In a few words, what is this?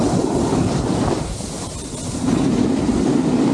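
snowboard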